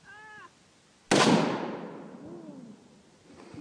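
A single shot from a Colt M4 TALO rifle in 5.56 mm, about a second in: a sharp crack whose echo trails off over about a second and a half.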